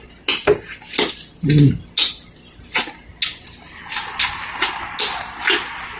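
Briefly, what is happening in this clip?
Close-miked eating of a seafood boil: many sharp clicks and cracks from crab shells and lip smacking.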